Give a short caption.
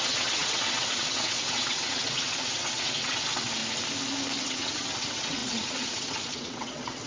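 Marinated katla fish steaks sizzling as they fry in hot mustard oil in a kadhai, just after going into the oil.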